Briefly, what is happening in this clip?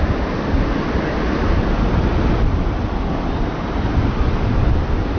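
Wind buffeting the microphone, a steady rushing noise heaviest in the low end.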